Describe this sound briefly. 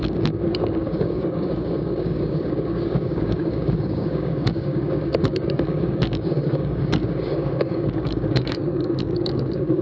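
Riding noise from a camera mounted on a racing bicycle in a moving bunch: a steady rush of wind and tyres on the road with a constant hum and frequent small clicks and rattles.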